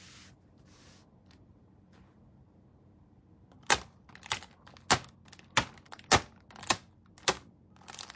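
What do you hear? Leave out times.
Hand work on plastic scale-model kit parts.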